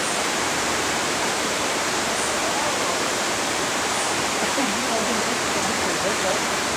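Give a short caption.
Steady rushing noise of running water, even and unbroken.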